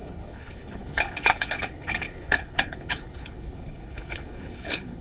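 Light metallic clicks and clinks from the swing-bolt wing-nut clamps of a stainless steel manway lid being loosened, a scattering of them in the first half and one more near the end, over a faint steady low hum.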